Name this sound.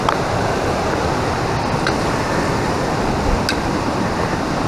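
creek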